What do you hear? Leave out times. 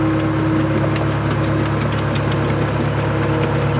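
Diesel engine of a Terex PT110F compact track loader running steadily as the machine moves slowly on its rubber tracks.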